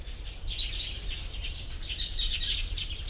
林投村, Huxi Township - Birds singing
in the woods, Birds singing, Sound of the waves